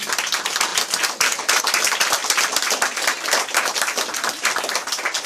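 A small crowd applauding, loud and close, with dense overlapping hand claps that start abruptly.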